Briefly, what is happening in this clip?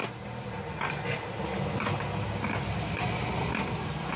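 Close eating sounds.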